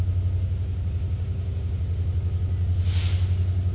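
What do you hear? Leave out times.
Diesel locomotives of a coal train idling out of sight, a steady low rumble.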